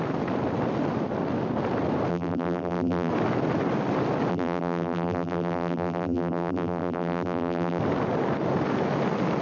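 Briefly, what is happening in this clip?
Steady rush of wind on the microphone mixed with tyre noise from a vehicle driving along smooth tarmac, holding an even level with no distinct engine note.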